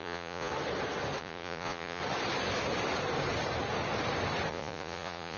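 Landslide on a cut hillside: rock and earth pouring down the slope in a loud, steady rushing rumble.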